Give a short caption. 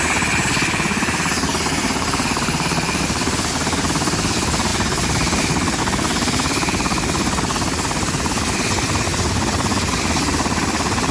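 Sikorsky UH-60 Black Hawk helicopter running on the ground, its twin turboshaft engines and turning rotors making a loud, steady noise before takeoff.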